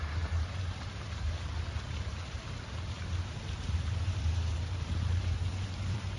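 Water splashing from small fountain jets into a shallow reflecting pool, an even hiss like rain, over a steady low rumble.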